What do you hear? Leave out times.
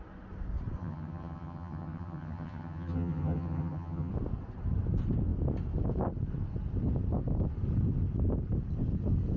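Street traffic noise with a steady low vehicle hum, overlaid by gusts of wind buffeting the microphone.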